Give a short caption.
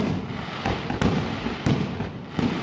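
Aerial fireworks display.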